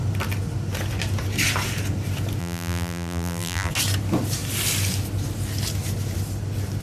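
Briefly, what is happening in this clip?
Paper pages of a CD booklet being turned by hand: soft rustling swishes with a few sharp paper flicks or taps.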